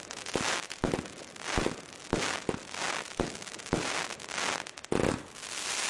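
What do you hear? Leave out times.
Consumer firework batteries firing: a quick run of sharp launch bangs and bursts over a crackling hiss.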